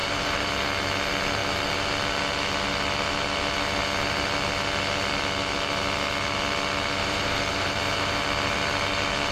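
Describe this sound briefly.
Paramotor engine and propeller running steadily at cruise power in flight, an even drone that holds its pitch and level throughout.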